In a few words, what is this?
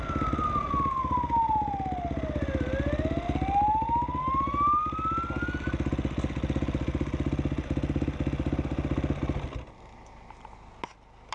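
police siren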